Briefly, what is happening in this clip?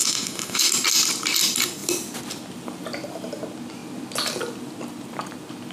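Hip flask taken from a shirt pocket and opened.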